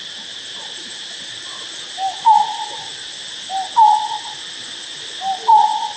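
A bird's hooting call, a short low note followed by a louder, longer hoot, given three times about a second and a half apart, over a steady high insect drone.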